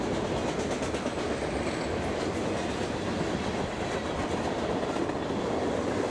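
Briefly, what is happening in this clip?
Freight cars of a mixed freight train rolling past close by: a steady loud rumble of steel wheels on rail, with the wheels clicking over the rail joints.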